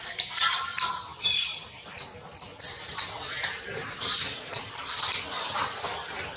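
Irregular sharp clicks and ticks, faint and high-pitched, coming in small clusters over a quiet background.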